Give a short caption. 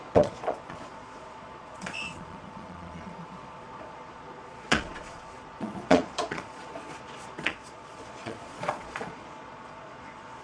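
Scattered sharp knocks and clicks of footsteps and of small objects being handled and set down on a wooden board.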